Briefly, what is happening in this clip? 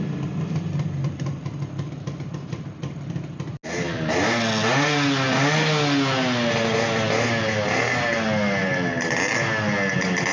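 Two-stroke Yamaha motorcycle engine, just cold-started, revved in repeated blips with the revs falling back toward idle each time.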